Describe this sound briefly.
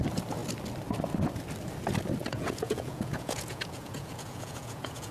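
Small hand cultivator and scoop mixing perlite into potting soil in a plastic window box: gritty scratching with irregular clicks and knocks of the tools against the box.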